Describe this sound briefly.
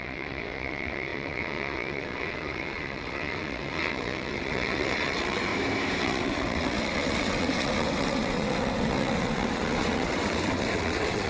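Airbus A350-900 airliner's Rolls-Royce Trent XWB jet engines on landing approach, a steady high fan whine over a broad rush.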